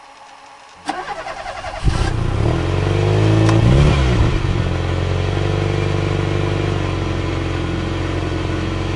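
Car engine cranked briefly by the starter, catching about two seconds in, revving once and settling into a steady idle.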